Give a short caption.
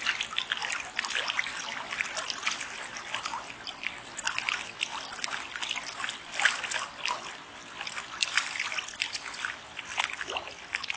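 Water trickling and babbling: a steady, irregular patter of small splashes.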